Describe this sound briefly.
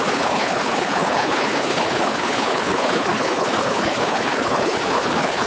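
Steady rush of river rapids, whitewater breaking over rocks.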